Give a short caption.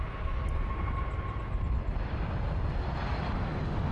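Jet airliner passing.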